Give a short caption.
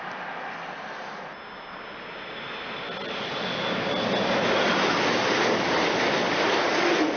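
ICE high-speed electric train passing at speed through snow.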